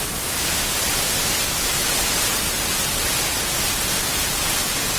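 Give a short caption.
Television static.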